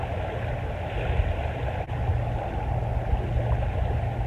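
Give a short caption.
Small waves washing steadily onto a sandy beach, with wind rumbling on the microphone.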